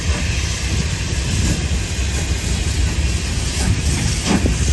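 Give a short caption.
Steam locomotive GWR Modified Hall 6990 'Witherslack Hall' starting away: a loud steady hiss of steam from its open cylinder drain cocks.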